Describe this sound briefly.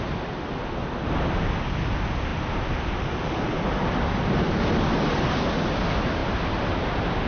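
Ocean surf crashing into a rocky canyon.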